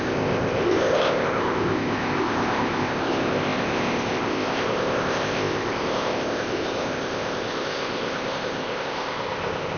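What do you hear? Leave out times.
Several hobby stock race cars running laps on a dirt oval, their engines rising and falling in pitch as they go through the turns.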